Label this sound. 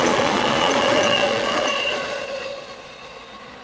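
electric train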